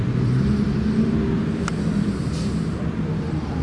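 Road traffic: a car engine running nearby in a steady low rumble, with one sharp click about halfway through.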